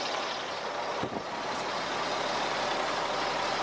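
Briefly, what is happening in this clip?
Caterpillar 3126 inline-six diesel engine of a Sterling L8500 truck idling steadily.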